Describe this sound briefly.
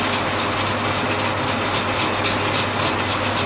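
Japanese mountain yam (yamaimo) grated by hand on a grater: a continuous, fast back-and-forth rasping rub, broken by a few short pauses.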